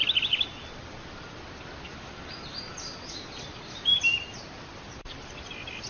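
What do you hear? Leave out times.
Birdsong over a steady hiss: bursts of rapid chirping trills with a few single chirps between them.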